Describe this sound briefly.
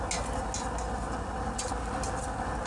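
Pot of tilapia in coconut milk simmering on the stove: a steady hiss with a few short sharp clicks.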